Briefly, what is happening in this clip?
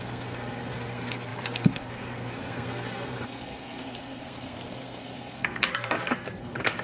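Butter and minced garlic sizzling in a nonstick frying pan with a steady hiss, a wooden spatula stirring and tapping against the pan.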